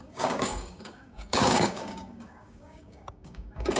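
Metal kitchen utensils in a crowded drawer rattling and clinking as a hand rummages through them for a pizza cutter. The loudest rattle comes about one and a half seconds in, followed by a few scattered clinks near the end.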